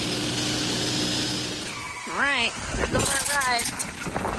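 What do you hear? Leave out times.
A floatplane's propeller engine drones steadily as it flies low over the water.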